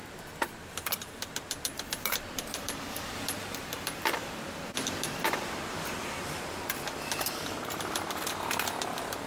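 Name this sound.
hand tools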